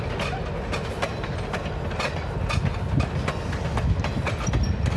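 Vintage railway passenger coaches rolling past: a steady low rumble with the wheels clicking over the rail joints several times a second.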